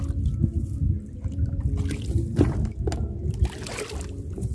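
Water trickling and splashing in a shallow muddy field ditch, with a few sharper splashes, over a low rumble.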